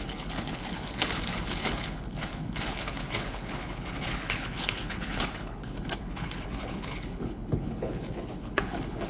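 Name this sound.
plastic film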